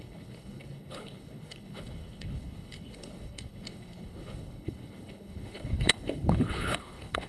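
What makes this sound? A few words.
wind noise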